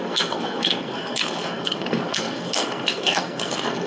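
A person chewing a bite of tuna fish sandwich close to the microphone: wet crunching and lip smacks, about two a second.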